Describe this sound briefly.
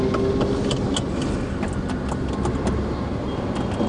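Car engine running and road noise heard from inside the cabin.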